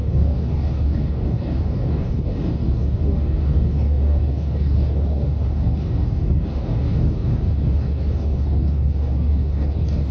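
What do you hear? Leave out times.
Steady low rumble of airliner cabin noise inside an Airbus jet in flight: engine and airflow drone at a constant level.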